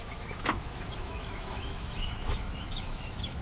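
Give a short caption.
An SUV's rear hatch being opened and a bag loaded into the boot: a few scattered sharp clicks and knocks over a low steady background rumble.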